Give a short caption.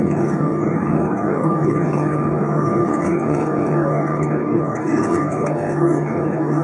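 Airbus A320 airliner taxiing, its jet engines running at low taxi power: a steady whine with a low hum under it.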